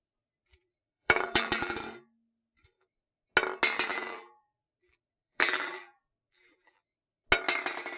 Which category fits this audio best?
Sound effects > Objects / House appliances